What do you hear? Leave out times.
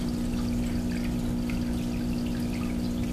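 Water of a slate wall fountain running down its glass panel and trickling into a pebble-filled basin, a steady splashing with small drips. A steady low hum runs underneath.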